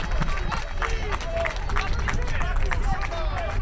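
Voices of football players and onlookers shouting and calling out on the pitch, with scattered short knocks. Underneath runs a constant heavy low rumble on the microphone.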